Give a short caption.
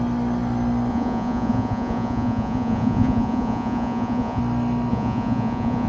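Goodman GSZ14 heat pump's outdoor unit humming steadily in defrost mode, its compressor running with a constant low tone.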